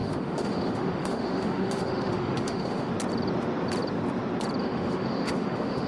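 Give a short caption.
Night ambience.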